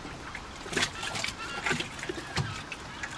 Kungsholmen, Stockholm, Suecia - wooden platform
Lloc tranquil enfront del mar.
Quiet in front of the sea.
Lugar tranquilo, delante del mar.